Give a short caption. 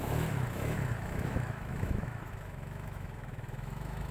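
A few light clicks.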